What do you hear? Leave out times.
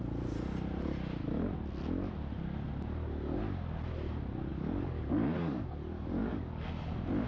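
FX350 dirt bike engine running hard in an off-road race, revving up and down continuously.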